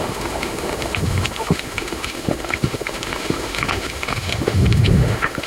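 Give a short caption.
Muffled underwater sound recorded by a camera submerged in the sea.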